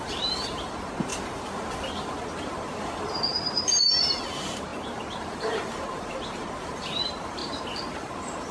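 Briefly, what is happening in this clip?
European robin singing.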